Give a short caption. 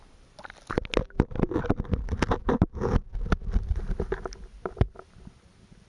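Water sloshing and a run of knocks and bumps as an underwater camera is dunked and moved about in shallow water, heard from inside the camera's housing.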